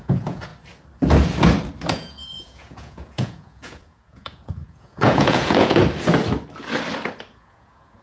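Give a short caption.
Plastic knocks and clunks from an Indesit condenser tumble dryer's water reservoir drawer being gripped and pulled.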